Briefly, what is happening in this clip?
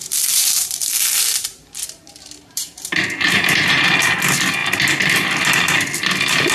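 Glass marbles clattering and rolling down a wooden marble-run slope, clicking against each other and the grooved track in two long runs.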